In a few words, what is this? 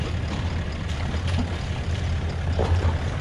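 4WD vehicle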